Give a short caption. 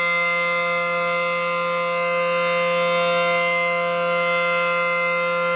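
ACA Screamer S-10 electromechanical civil defense siren sounding its one-minute steady alert: a loud, unwavering chord of several pitches held without rising or falling.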